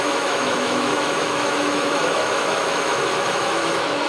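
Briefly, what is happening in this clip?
Whacheon WL460 centre lathe running under power during a test cut, a steady mechanical whir with several steady tones from the headstock and gearing.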